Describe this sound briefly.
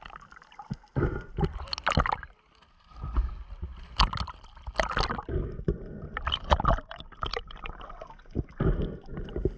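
Water gurgling, sloshing and bubbling around a camera dipping in and out just under the sea surface, with irregular splashes from swimmers.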